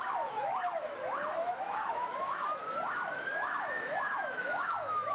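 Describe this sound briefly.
Emergency-vehicle sirens on an arriving fire engine and the vehicles with it, two sounding together.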